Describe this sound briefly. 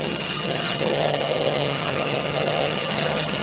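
LEGO Robot Inventor tracked racer driving.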